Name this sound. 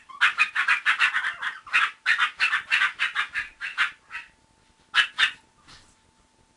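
dog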